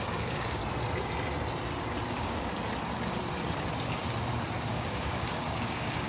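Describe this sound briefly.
Steady trickle and splash of running water from the backyard swimming pool.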